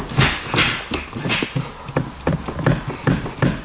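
Gear lever of a Hyundai i30 N with a newly fitted short shifter being worked through the gates, making a string of sharp clicks and clunks. The shift is stiff, and something is blocking fifth and sixth gear.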